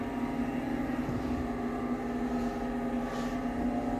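Passenger lift car's ventilation fan running with a very noticeable fan noise, a steady hum with one strong low tone, while the car travels down between floors.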